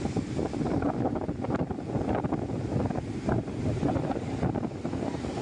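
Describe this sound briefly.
Strong wind buffeting the microphone, over surf breaking on the shore.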